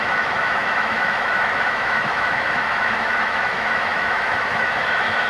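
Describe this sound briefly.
HO scale model grain train of covered hopper cars rolling past, a steady even rumble of small wheels on model track with a faint constant hum.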